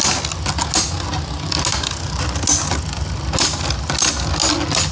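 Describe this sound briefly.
Two plastic Beyblade spinning tops clashing in a plastic Beystadium.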